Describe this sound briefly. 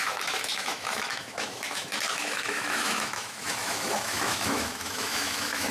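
Release paper being peeled off the back of a self-adhesive vinyl floor tile: a continuous rustling full of small clicks and crackles.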